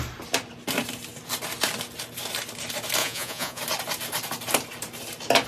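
Brown paper mailer bag being torn open and handled, an irregular run of paper crinkling and crackling.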